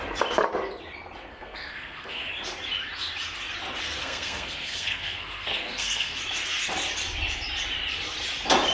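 A roomful of budgerigars chattering and chirping continuously, with a few sharp clicks near the start and one near the end.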